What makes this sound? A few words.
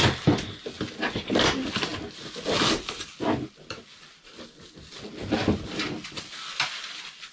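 plastic wrapper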